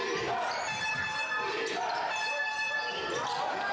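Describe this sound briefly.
Basketball game in an indoor arena: a ball bouncing on the court under a steady din of crowd and player voices.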